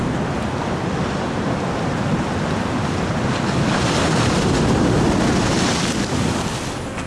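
Ocean surf washing over a rocky shoreline, a steady rush that swells to its loudest a little past the middle and then ebbs away near the end.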